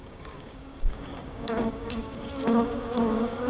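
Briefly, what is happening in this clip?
Honeybees buzzing around an open hive, a humming drone.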